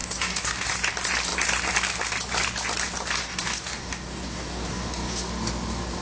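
Small audience applauding, dense clapping that thins out and stops about three and a half seconds in, over a steady low hum.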